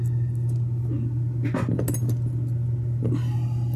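A few light metallic clicks and taps, bunched about two seconds in with another a little later, as tiny brass lock pins are handled on a plastic pinning tray. A steady low hum runs underneath.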